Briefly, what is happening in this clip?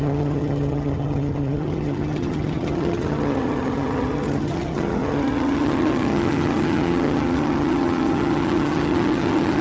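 2015 Polaris RZR XP1000's parallel-twin engine running loud and steady under way, heard from the cockpit.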